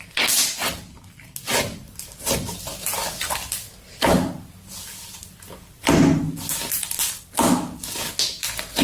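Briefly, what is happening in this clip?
Crunchy slime crackling and popping as hands squeeze and press into it: clusters of crisp clicks with softer squelching thuds.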